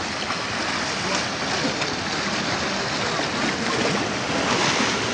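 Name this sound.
sea waves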